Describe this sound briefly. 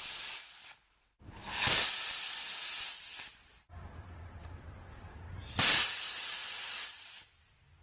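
Small rocket motors firing on a static test stand, one short burn after another.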